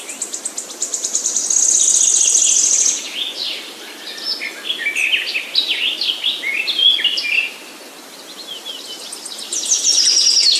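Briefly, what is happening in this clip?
Songbirds singing in repeated bouts of rapid high trills and chirps, with quieter pauses between the bouts.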